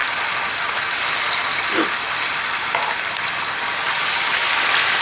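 Steady outdoor hiss, with a faint thin high tone that fades out a little before the middle, a brief low sound about two seconds in, and two short clicks around three seconds.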